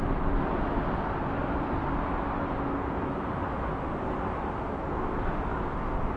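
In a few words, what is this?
jet airliner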